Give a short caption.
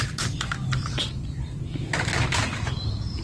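Light plastic clicks and taps as a toy rifle is handled and put down on a hard floor, with faint bird chirps in the background.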